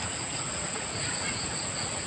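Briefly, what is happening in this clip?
Insects buzzing in a continuous high, steady drone, joined at times by a quicker pulsed chirping from another insect. A few faint clicks sound now and then.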